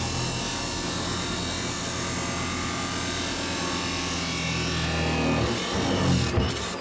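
Abrasive chop saw's cutoff wheel grinding through a rusty steel pipe: a loud, steady, harsh cutting noise over the motor's hum. The cutting noise eases about six seconds in as the cut finishes.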